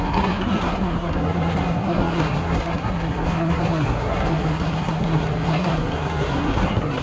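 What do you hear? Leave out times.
Side-by-side off-road vehicle's engine running steadily as it drives along a dirt track, over a steady rush of noise.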